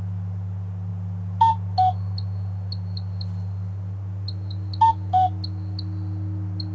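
Hand-turned wooden bird whistles: a short two-note falling call sounded twice, over a quick run of high chirping pips from another whistle. A steady low hum runs beneath.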